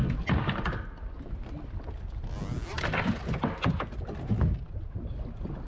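Scattered knocks and taps on a small wooden fishing boat as a handline is worked over the side, with wind rumbling on the microphone and a brief hissing rush near the middle.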